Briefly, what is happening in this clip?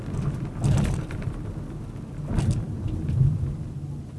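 Car interior road noise and low engine rumble picked up by a dashcam microphone while driving.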